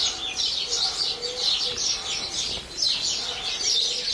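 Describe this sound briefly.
Aviary birds chirping continuously: a dense, high-pitched chatter of many overlapping calls.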